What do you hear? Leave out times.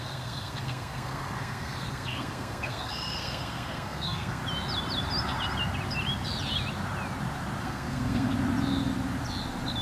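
Songbirds chirping and singing in short, scattered calls, over a steady low rumble.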